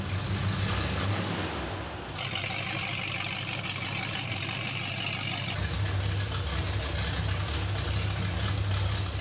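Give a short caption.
A Plymouth Road Runner's Mopar V8 running steadily, with an even beat that changes abruptly a few times as the sound cuts between takes.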